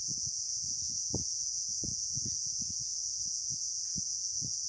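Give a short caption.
Insects droning in a continuous high-pitched chorus that never lets up, with scattered soft low ticks and pops underneath at irregular intervals.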